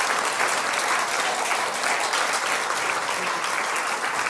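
Congregation applauding: steady, dense clapping from many hands welcoming two guests onto the stage.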